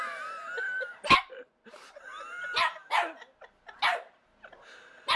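Small white terrier puppy giving a wavering whine, then about five short, sharp barks.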